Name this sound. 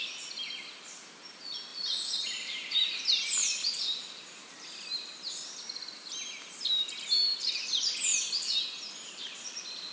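birds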